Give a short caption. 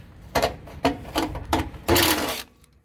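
Irregular metallic clinks, taps and rattles of tools and small parts being handled while wiring a replacement fan motor into an air conditioner condenser's contactor. The clinks come in clusters.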